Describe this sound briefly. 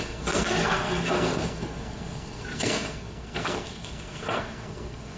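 A large cardboard appliance box being unpacked by hand, its packing straps cut. Several sharp snaps and knocks of strap and cardboard.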